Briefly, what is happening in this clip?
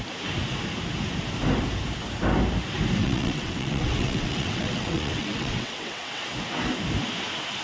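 Heavy rain and gusting wind, with the wind buffeting the microphone.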